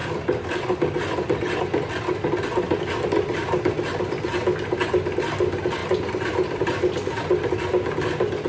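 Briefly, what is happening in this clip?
A spoon stirring sweetened Kool-Aid in a large plastic drink jug: steady, rapid swishing of the liquid with quick taps of the spoon against the plastic, working loose sugar settled at the bottom.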